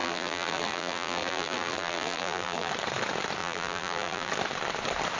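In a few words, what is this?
rain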